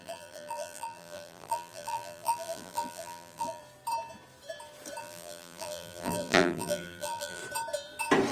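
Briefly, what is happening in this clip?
A bell on a cow's collar clanking in a quick, uneven rhythm as the cattle move about.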